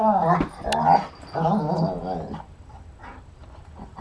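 Dog making three drawn-out, wavering whiny growls while play-fighting with another dog.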